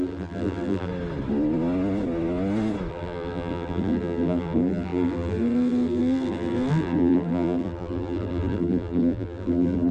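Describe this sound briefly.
Dirt bike engine revving hard and easing off again and again as it is ridden over sand, its pitch climbing and dropping with each burst of throttle.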